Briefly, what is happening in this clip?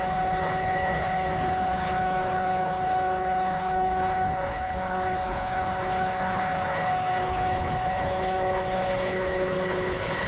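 Heavy harvest machinery running steadily: a forage harvester and haulage tractors at work chopping maize.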